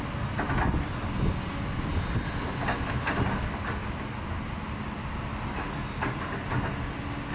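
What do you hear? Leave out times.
Heavy diesel construction machinery running steadily, with intermittent metallic clanks and knocks of the working equipment.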